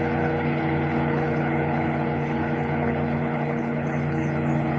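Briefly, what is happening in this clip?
A boat's engine droning at a steady pitch on the river, slowly growing louder as it comes closer.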